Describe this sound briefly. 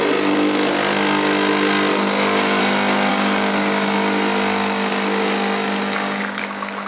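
Capsule coffee machine being operated: several sharp clicks and clacks as the capsule and cup are set and the button pressed.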